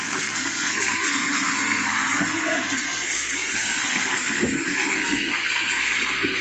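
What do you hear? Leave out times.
Heavy rain pouring onto the sea and a fishing boat, a steady dense hiss of rain and water. A few louder drips or knocks break through.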